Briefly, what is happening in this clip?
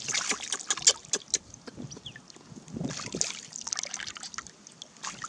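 Hands splashing and scooping lake water over a baby monkey to rinse it, giving irregular bursts of splashing and trickling with quieter gaps between.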